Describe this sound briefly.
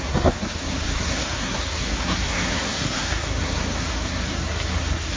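Motorboat under way: water rushing and splashing along the hull from the bow wave over a steady low engine hum, with wind buffeting the microphone.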